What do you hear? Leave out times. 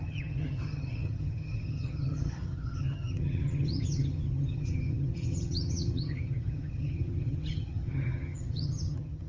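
Birds calling outdoors over a low wind rumble on the microphone.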